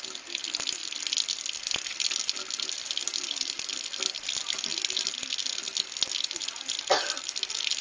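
Kitchen faucet running a steady stream of water into a sink, with a few short, sharper sounds near the end.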